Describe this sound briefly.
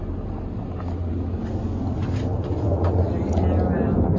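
MaxxAir roof vent fan running with a steady low hum.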